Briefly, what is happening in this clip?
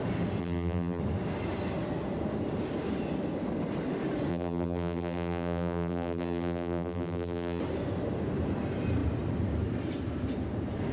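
Canadian Pacific double-stack intermodal freight train passing close at speed: the steady noise of the loaded well cars rolling by, with regular wheel clicks over rail joints and a faint intermittent wheel squeal.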